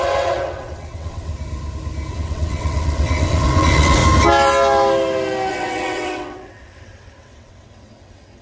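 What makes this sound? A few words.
train horn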